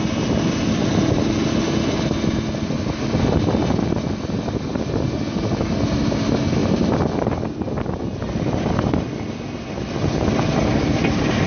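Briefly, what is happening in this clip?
Diesel engine of a 2006 Link-Belt 240LX long-reach excavator running steadily.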